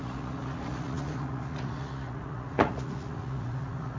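One sharp plastic click about two and a half seconds in, with a few faint ticks, as push-pin pop clips are pried out of the trunk-lid liner, over a steady low hum.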